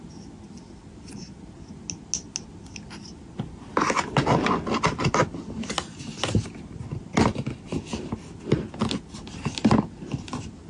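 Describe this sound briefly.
Hands handling small plastic toy doctor-kit pieces against a plastic playset case: scattered light clicks, taps and scrapes.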